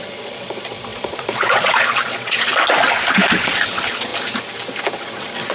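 Water splashing as a walleye is scooped up in a landing net, loudest about two and a half seconds in, then water running off the lifted net with a few sharp knocks.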